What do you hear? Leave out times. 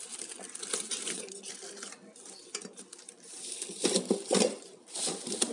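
Metal inner pot of a new Eureka rice cooker being handled: repeated clinks, knocks and scrapes of metal.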